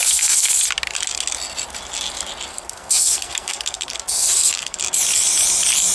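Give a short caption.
Aerosol spray paint can fitted with a wide fat-cap nozzle, spraying in long hissing strokes broken by many short pauses as the nozzle is released and pressed again.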